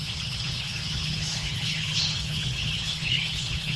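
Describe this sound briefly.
Birds chirping in many short, scattered high calls over a steady low rumble.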